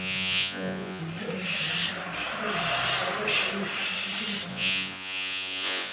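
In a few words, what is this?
paintbrush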